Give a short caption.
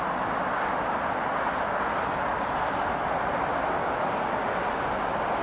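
Steady roar of motorway traffic: tyres and engines of passing lorries and cars blending into one continuous sound.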